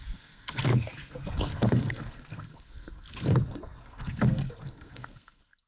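Kayak paddle strokes dipping and splashing in the water, about once a second, until the sound cuts off about five seconds in.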